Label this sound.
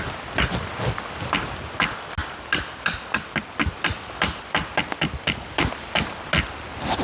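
wood chopping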